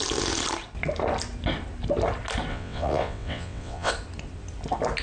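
Close-miked mouth sounds of a mukbang: a short rush of noise in the first second, then scattered wet clicks and smacks of the lips and tongue.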